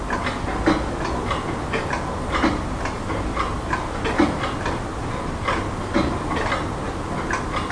Espace Carpano & Pons, Pl. du 11 Novembre, Cluses, France - Symphonie horlogère
Musée de l'horlogerie à Cluses. Calme et tic tac horlogers .